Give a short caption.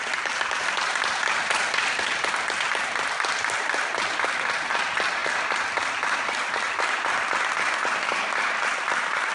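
Audience applauding.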